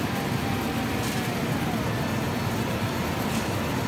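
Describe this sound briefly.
Copper-aluminum separator machine running steadily: an even, continuous mechanical noise as granules of shredded copper-aluminum radiator scrap stream off its deck into a plastic crate.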